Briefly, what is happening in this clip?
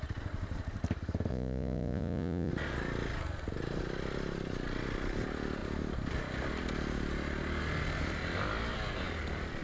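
Hero Xpulse 200 4V motorcycle's single-cylinder engine running while riding, its speed rising and falling with the throttle.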